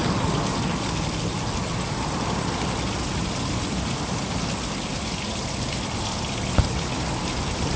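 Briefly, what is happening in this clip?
Soapy kitchen sponge scrubbing the wet surface and edges of an acrylic-painted canvas, a steady wet rubbing with water dripping. A few small knocks along the way.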